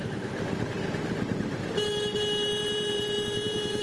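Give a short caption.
Evening road traffic: engines running and vehicles passing.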